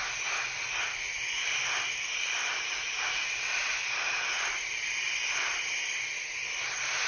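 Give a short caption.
Garden hose spray nozzle hissing steadily as the water showers onto leafy plants.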